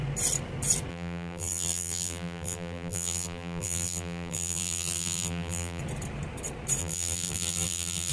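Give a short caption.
Ratchet from a budget VEVOR socket set clicking as its handle is swung back and forth. It goes in short runs of quick clicks.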